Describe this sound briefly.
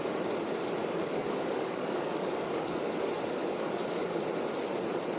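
Steady rain falling on a corrugated metal roof, an even hiss of countless drops.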